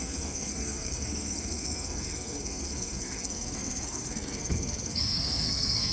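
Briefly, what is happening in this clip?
A chorus of insects singing outside, a steady high-pitched shrill trill with no break.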